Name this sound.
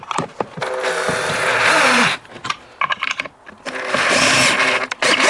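drill-driver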